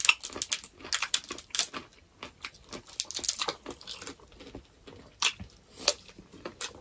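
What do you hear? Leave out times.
Close chewing and crunching of crisp fried flatbread and raw cucumber.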